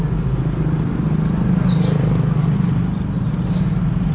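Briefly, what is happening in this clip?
Motor scooter engine running with a steady low hum while being ridden, heard from the rider's seat.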